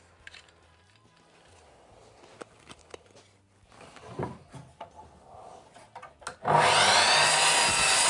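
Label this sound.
mitre saw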